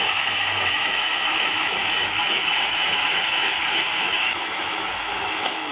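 Countertop electric blender running, liquefying chopped cucumber and mint with water into juice. A steady motor whine that gets quieter about four seconds in and winds down near the end.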